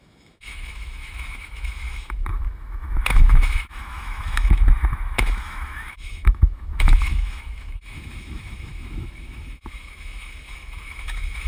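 Wind rushing over an action camera's microphone while skiing: a steady noisy hiss with a deep rumble. Several loud buffets come in the middle, and the sound breaks off abruptly at each cut between clips.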